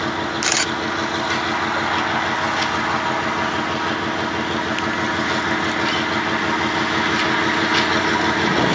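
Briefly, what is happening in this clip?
Narrow-gauge diesel locomotive running steadily as it approaches across the fields.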